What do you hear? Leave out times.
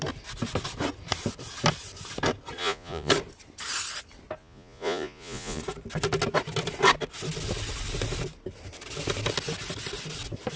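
Hand scrubbing of a rusty steel sickle blade with an abrasive pad: irregular back-and-forth scraping strokes.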